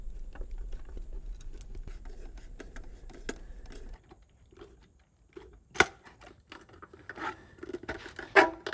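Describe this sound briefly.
Hands handling the plastic housing, wires and screws of a generator inlet box: scattered clicks, rattles and scrapes.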